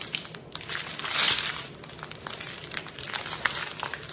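Strips of small clear plastic bags of diamond painting drills crinkling and rustling as they are shuffled about by hand, with a louder rustle about one and a half seconds in.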